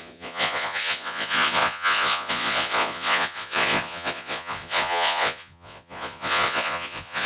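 Foil wrapper of a Panini Absolute football card value pack crinkling and tearing as it is ripped open by hand, in a rapid series of sharp rustles.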